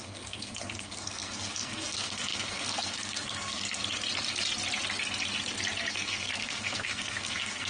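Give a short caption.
Egg-coated minced-beef kebabs sizzling and crackling in hot oil in a frying pan over low heat.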